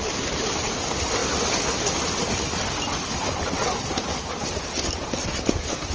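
A pack of foxhounds running through grass, giving occasional cries, with a horse's hoofbeats among them. Steady rustling and rumbling noise runs under it, with one sharp knock about five seconds in.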